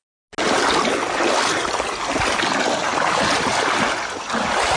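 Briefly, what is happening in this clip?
Water splashing and sloshing as people wade through a shallow river.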